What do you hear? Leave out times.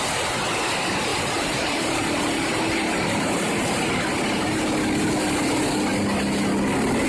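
A NASCAR Chevrolet Impala stock car's carbureted V8 running loud and steady on a chassis dyno, its pitch wavering slightly up and down.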